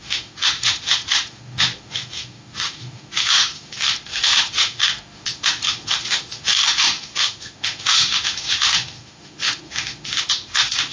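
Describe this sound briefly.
QiYi Valk 3 M magnetic 3x3 speedcube being turned fast during a timed solve: quick runs of clicking layer turns, broken by short pauses.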